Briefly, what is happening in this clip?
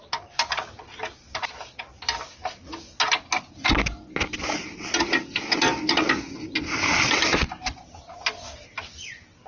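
Metal hand tools clinking and tapping against the bolts and housing of a tractor's transmission case while a spanner works the fittings: a string of sharp, irregular clicks.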